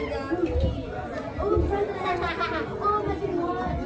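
Several children talking and exclaiming over one another in excited chatter.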